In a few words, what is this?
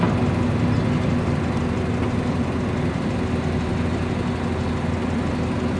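engine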